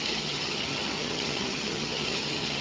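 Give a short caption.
Mi-17-type twin-turbine military helicopter running on the ground with its rotor turning: a loud steady turbine whine and rotor noise.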